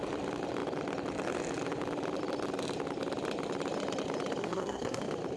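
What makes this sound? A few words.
mini bike engine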